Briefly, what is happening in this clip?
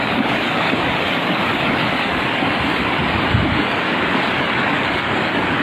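Floodwater rushing steadily across a paved road and spilling over its edge.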